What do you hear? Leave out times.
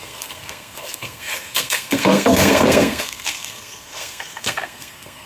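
Dry wooden branches and poles being carried and dropped onto a pile: irregular knocks and clatter of wood on wood, with rustling of twigs and leaves.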